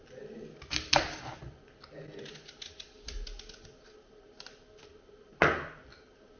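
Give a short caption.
Scattered light clicks and taps.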